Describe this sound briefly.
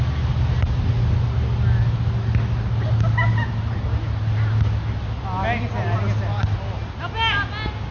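Volleyball being struck by players' hands and forearms during a rally: sharp single slaps.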